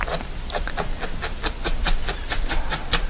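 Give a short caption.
Needle felting wool roving on a foam mat.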